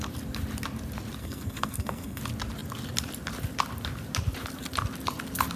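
Horse hooves clip-clopping at a walk on asphalt: light, irregular clicks over a faint steady low hum.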